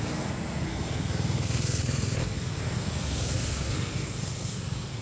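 A motor vehicle engine running close by with a steady low rumble that swells to its loudest a little before the middle, with a sharp click at about the halfway point.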